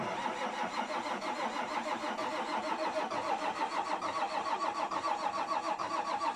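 McCormick tractor's diesel engine turning over on its first startup attempt after a rewired engine harness, cutting in abruptly with a fast, even pulsing.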